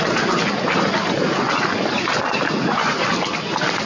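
Long-tailed macaques making short, scattered squeaks and calls over rustling and scuffling in dry leaf litter, the loudest call about two and a half seconds in.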